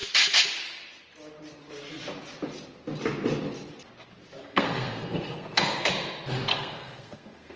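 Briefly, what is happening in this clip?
Hand tools knocking and clanking on metal during brake work.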